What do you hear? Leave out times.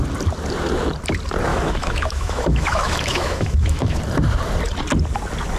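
Sea kayak paddle strokes.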